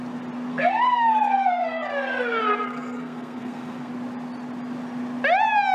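Fire engine siren sounded twice in short bursts. Each burst rises quickly in pitch, then winds down in a slow falling glide that cuts off, over a steady low hum.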